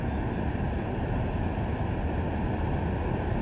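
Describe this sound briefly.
Steady rumble of an approaching freight train hauled by a VL11M6 electric locomotive, growing steadily louder.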